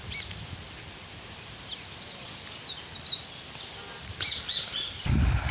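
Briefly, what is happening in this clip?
Birds chirping and calling.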